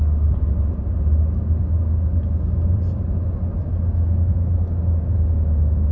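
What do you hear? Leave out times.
Steady low rumble of road and engine noise inside a moving car, broken by two very brief dropouts.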